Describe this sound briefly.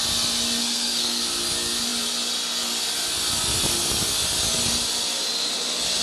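Three-phase electric FS4 walk-behind floor saw cutting 75 mm deep into a water-cooled concrete floor: a steady, loud grinding hiss with a constant whine underneath.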